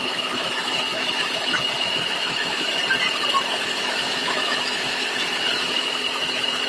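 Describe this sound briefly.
Wood lathe running with a steady high whine.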